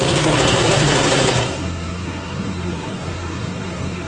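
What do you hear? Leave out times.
Sewing machine stitching in two runs.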